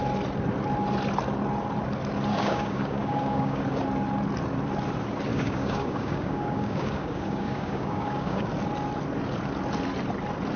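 Boat engine running with a steady low drone, with wind on the microphone and choppy water splashing. A short, faint beep repeats evenly throughout.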